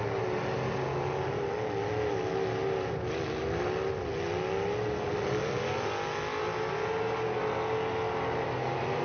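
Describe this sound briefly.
Engines of several full-size demolition derby cars revving together in a loud, continuous din, their pitches rising and falling over one another.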